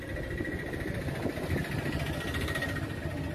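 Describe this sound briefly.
Road traffic going by, a steady rumble of engines and tyres.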